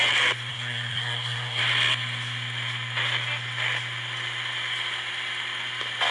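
Spirit box, a handheld radio sweeping through stations, giving a steady low hum with several short bursts of static and choppy radio fragments a second or two apart.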